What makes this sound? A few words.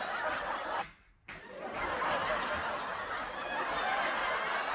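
laughter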